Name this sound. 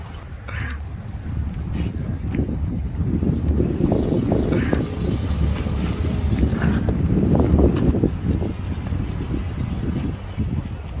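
car engine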